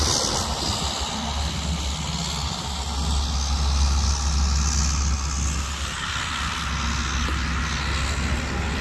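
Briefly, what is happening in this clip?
Regional Express twin-turboprop airliner's engines and propellers running on the airfield: a steady, loud low drone under a hiss.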